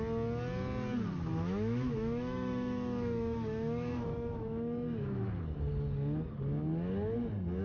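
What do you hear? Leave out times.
Arctic Cat Catalyst 600 two-stroke snowmobile engine under way in powder, its pitch rising and falling again and again as the throttle is worked.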